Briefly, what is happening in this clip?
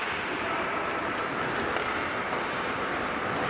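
Ice hockey play on a rink.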